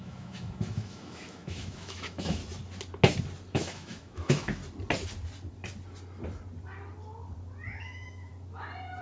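Domestic cat meowing: a run of short calls that slide up and down in pitch over the last three seconds or so, after a scatter of light knocks and clicks.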